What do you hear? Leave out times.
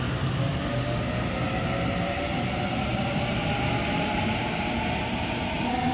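Waratah electric double-deck train accelerating away from the platform.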